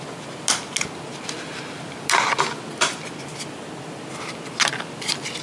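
Plastic clicks and snaps of a Yaesu VX-8DR handheld radio's battery pack being unlatched and taken off: two sharp clicks about half a second in, a quick cluster of clicks midway, and one more click near the end.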